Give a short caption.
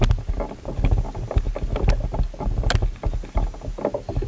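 Kayak being paddled with a wing paddle: the blades dipping in and splashing on alternating sides in repeated, uneven strokes, with water washing along the hull under a low rumble.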